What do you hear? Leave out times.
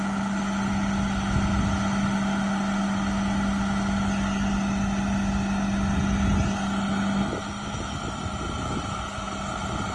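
Diesel engine of an International 7400 truck running steadily to power the hydraulics of an Elliott S70R Skywalk sign crane while its boom is being lowered. The engine gives a constant, even hum throughout.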